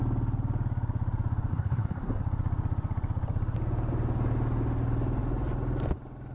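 Royal Enfield Meteor 350's single-cylinder engine running steadily under way, heard from the rider's seat. About five and a half seconds in there is a sharp click and the engine sound drops and goes quieter.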